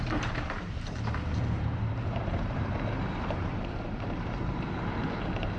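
Heavy truck engine running, a steady low rumble.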